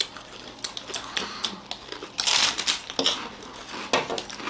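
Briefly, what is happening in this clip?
Crispy puffed finger chips being bitten and chewed: scattered crunches and crackles.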